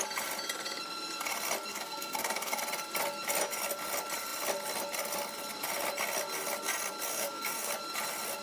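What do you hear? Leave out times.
Wood lathe running while a hand-held turning tool cuts into a large spinning wood blank: a dense, uneven chatter of scraping and clicking over a thin, steady whine.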